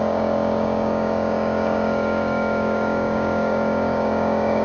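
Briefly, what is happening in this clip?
Air compressor running with a steady hum while a gravity-feed spray gun sprays primer paint.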